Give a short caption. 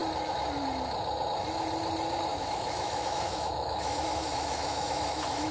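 Small electric motors of RC construction models. First a Huina RC dump truck.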